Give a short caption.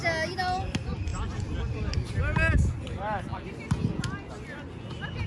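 Several voices talking and calling out across an outdoor volleyball court.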